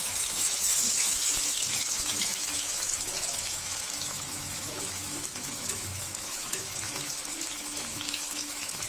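Marinated paneer pieces deep-frying in hot oil, a steady dense sizzle that gradually eases and drops off near the end.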